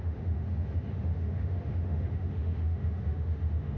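Steady low drone of a Scania K320C city bus on the move, heard from inside the passenger cabin: its rear-mounted five-cylinder diesel and running gear at an even pace.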